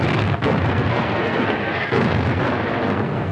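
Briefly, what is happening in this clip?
Battle sound: a continuous loud din of explosions and artillery fire that starts abruptly, with a few sharper blasts standing out.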